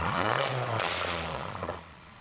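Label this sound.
car exhaust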